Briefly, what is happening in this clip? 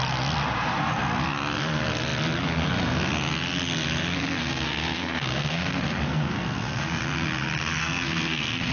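Several four-stroke 450 motocross bikes racing on a dirt track, their engines overlapping in a steady, loud mix. The pitch keeps rising and falling as the riders rev and back off through jumps and turns.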